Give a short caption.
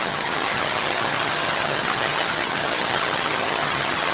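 Waterfall: the steady, even rush of water falling into a plunge pool.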